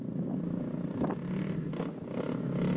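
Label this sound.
truck engine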